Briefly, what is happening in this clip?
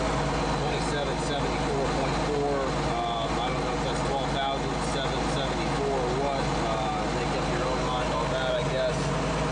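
1973 John Deere 4630's turbocharged six-cylinder diesel engine running steadily.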